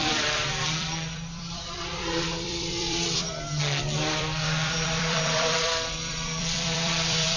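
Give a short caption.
Eachine E120S small electric RC helicopter in flight: a steady whine from its motor and rotor blades, with overtones that swirl and shift as it moves about and banks.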